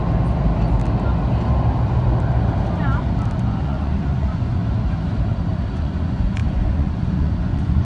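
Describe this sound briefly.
Low, steady rumble of a metro train running on its track, heard from inside the car.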